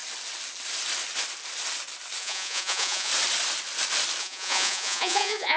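A clear plastic packaging bag crinkling and rustling continuously as it is handled and pulled open.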